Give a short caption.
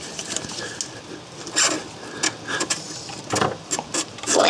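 Light clicks and scrapes of gloved hands working the locking tab of a plastic O2 sensor wiring connector.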